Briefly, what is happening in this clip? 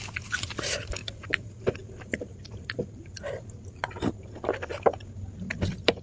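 Someone eating soft, syrupy Indian milk sweets such as rasmalai: wet chewing and mouth clicks, with a metal spoon tapping and scraping against a plate.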